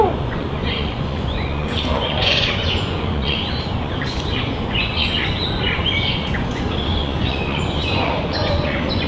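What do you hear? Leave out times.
Doves fluttering their wings as they jostle over seed, while small birds chirp in short high notes throughout.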